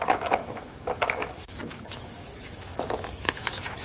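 Paper rustling and small handling clicks at a table, as a folded slip is drawn from a box and opened.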